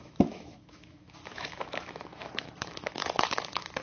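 A single thump about half a second in, then plastic packaging crinkling in quick irregular crackles as a squishy toy's bag is handled.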